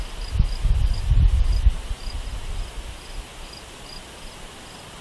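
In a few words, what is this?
cricket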